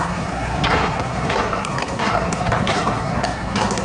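Steady low drone of heavy machinery engines, with irregular knocks and clatter of wooden timbers being pried apart and handled.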